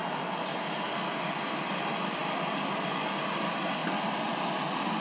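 Handheld gas torch flame burning steadily on a copper pipe fitting, a constant rushing hiss, heating the joint so the solder is drawn in. A brief click about a second in.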